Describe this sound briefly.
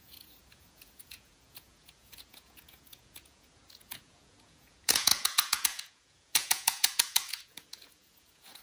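Slime squeezed out of squeeze-toy containers and worked by hand, with bursts of rapid crackling and popping clicks.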